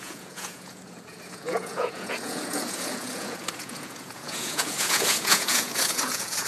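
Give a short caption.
A dog whimpering and panting.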